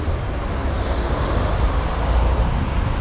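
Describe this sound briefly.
A vehicle driving along a city road: continuous tyre, engine and wind noise.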